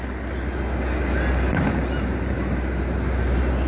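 A single firework bang about two seconds in, with a short echoing tail, over a steady low background rumble.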